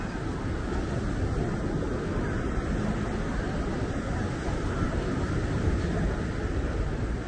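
Steady outdoor noise of a seafront: the wash of surf blended with passing street traffic and faint voices, holding at an even level throughout.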